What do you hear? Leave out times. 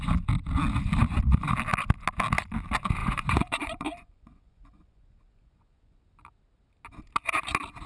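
Sea kayak moving on calm water.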